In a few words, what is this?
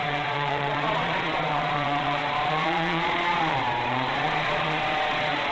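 chainsaw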